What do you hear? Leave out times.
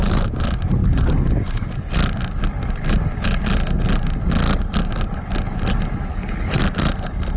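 Bicycle rolling over a brick-paved street, mostly a steady low rumble of tyres and wind on the handlebar-mounted microphone.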